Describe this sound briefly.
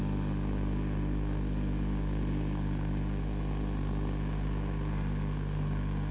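Steady electrical mains hum with a constant static hiss over it, unchanging throughout; no bird calls or other sounds stand out.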